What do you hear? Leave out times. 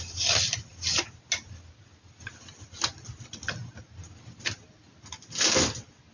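Small packaging being handled and opened.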